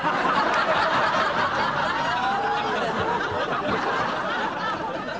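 An audience laughing, many voices together, steady for several seconds.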